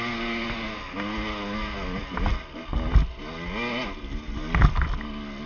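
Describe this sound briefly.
Dirt bike engine running on the move, its pitch rising and falling repeatedly as the throttle is opened and closed, with a few sharp knocks along the way.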